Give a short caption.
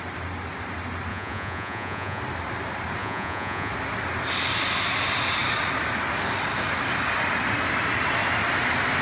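Montreal Metro rubber-tyred train running along the platform, a loud rumble of tyres and running gear with a whine that falls in pitch.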